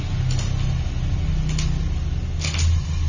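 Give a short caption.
Popcorn popping in a pan under a glass lid.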